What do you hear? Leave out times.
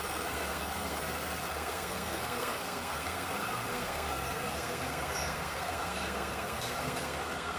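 Metal lathe running steadily while its cutting tool machines the combustion dome of a Ninja R motorcycle cylinder head, a constant machine hum.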